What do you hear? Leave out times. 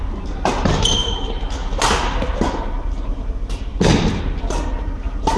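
Badminton rackets striking a shuttlecock during a doubles rally.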